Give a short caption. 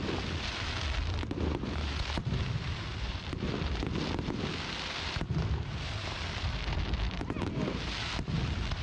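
Fireworks display: aerial shells bursting overhead.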